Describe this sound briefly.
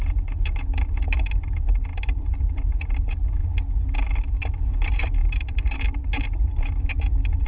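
Steady wind and road rumble on the microphone of a handlebar-mounted camera on a moving bicycle, with frequent small rattles and clicks.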